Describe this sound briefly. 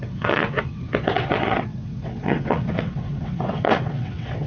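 A small knife slitting the packing tape and plastic wrap of a parcel: irregular crinkling, scraping and tearing, with a few sharp clicks.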